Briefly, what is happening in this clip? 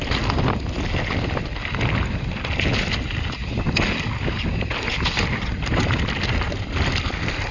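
Wind buffeting the microphone of a mountain bike's camera, with the tyres rolling over loose stone singletrack and the bike rattling and knocking over the rough ground.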